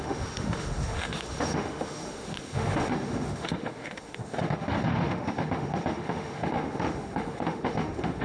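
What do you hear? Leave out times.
Aerial firework shells bursting.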